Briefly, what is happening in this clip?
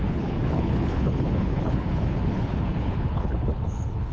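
Loud, steady wind buffeting on the microphone from riding at speed on an electric scooter.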